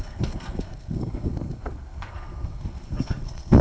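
Team of Belgian draft horses walking in snow: irregular muffled hoof steps with harness chains and hardware clinking. Just before the end a sudden loud rush of wind on the microphone comes in.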